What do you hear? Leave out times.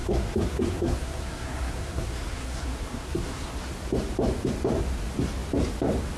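Dry-erase marker writing on a whiteboard.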